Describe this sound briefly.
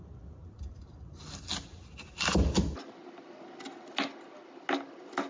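Cleaver chopping on a thick wooden chopping board: separate knocks of the blade hitting the board and cuts slicing through the food.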